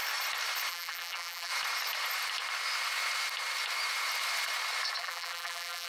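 Running sound in the driver's cab of a Tobu 50000-series electric train, sped up sixfold with the timelapse: a high, even hiss with rapid, irregular clicking and a faint steady tone.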